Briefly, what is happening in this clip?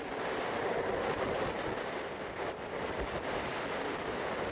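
Strong dust-storm wind buffeting the microphone.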